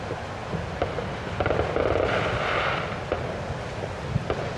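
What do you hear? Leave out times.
Fireworks display: aerial shells bursting in a quick, irregular run of sharp bangs and crackles.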